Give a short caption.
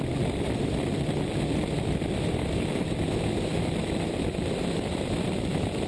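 Toyota Corolla 1.6 rally car's four-cylinder engine running hard at speed, its pitch rising and falling, under heavy wind noise on the outside-mounted microphone.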